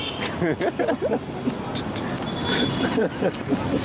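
A man's voice in short, quiet fragments over a steady background rumble that slowly grows louder.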